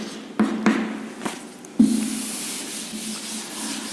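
A few short chalk strokes on a chalkboard as a number is written and underlined, then from about two seconds in a steady, hissing rub of a board duster wiping the chalkboard.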